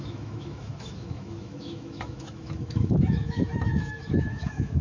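A rooster crows about three seconds in, one long held call, over a run of dull knocks.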